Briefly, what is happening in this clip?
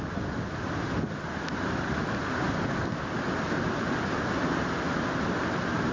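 Steady rushing of a small waterfall pouring into churning whitewater rapids.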